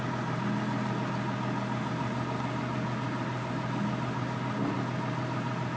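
An engine idling steadily: an even, unchanging drone with a low hum.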